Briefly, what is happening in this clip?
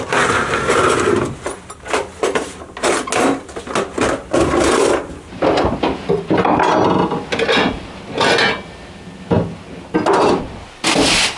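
Pine boards knocking, clattering and scraping against each other as a small wooden box is handled and fitted together.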